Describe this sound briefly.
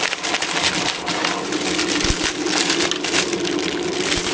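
A cleaver pressing down on a plastic-wrapped packet of dry food, crushing the contents.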